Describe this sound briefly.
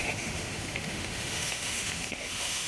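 Fresh spinach leaves sizzling in hot butter and olive oil with sautéing onion in a pan, stirred with a wooden spoon, with a few light clicks of spoon and leaves against the pan over the steady frying hiss.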